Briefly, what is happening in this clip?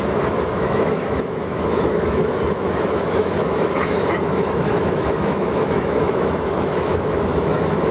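Metro train running through a tunnel, heard from inside the passenger car: a loud, steady rumble of wheels on rail with a constant hum and faint rail clicks.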